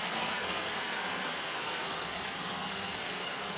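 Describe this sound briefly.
Roomba robot vacuum running on a hardwood floor.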